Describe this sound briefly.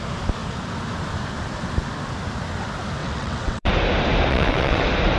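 Mountain stream rushing and splashing over rocks, a steady loud noise of running water, with gusts of wind on the microphone.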